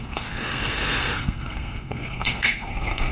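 Gloved hands handling a metal tunnel mole trap: soft rubbing, then a few sharp metallic clicks from the trap's wire loops and springs, the two loudest close together about two seconds in.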